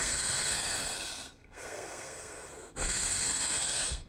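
A man breathing deeply in demonstration of chest-only breathing, working the intercostal muscles with the diaphragm held still. A long loud breath fades over about a second and a half, then comes a quieter breath, then another loud one from about three seconds in.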